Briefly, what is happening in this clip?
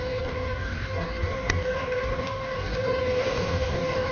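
Electric whine of an RC crawler's brushless motor and geared drivetrain running at steady throttle.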